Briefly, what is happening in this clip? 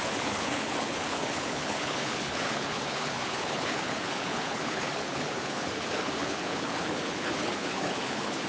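Waterfall close by: a loud, steady rush of falling water with no breaks.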